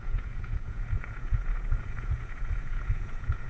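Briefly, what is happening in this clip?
Mountain bike riding over a dirt trail, picked up by a chest-mounted camera: a continuous rough rumble of tyres and bike over the ground mixed with wind on the microphone.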